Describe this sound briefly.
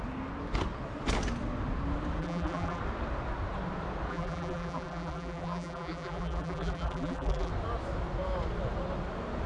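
City street ambience.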